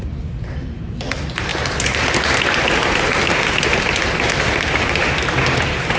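A congregation applauding: many people clapping together, starting suddenly about a second in and tailing off near the end.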